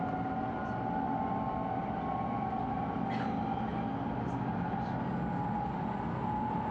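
Running noise inside a 700 series Shinkansen passenger car: a steady rumble and hiss with a mid-pitched motor whine that slowly rises in pitch as the train gathers speed.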